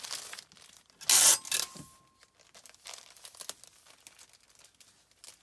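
Plastic poly mailer crinkling and rustling as it is handled, with one loud, short rip about a second in.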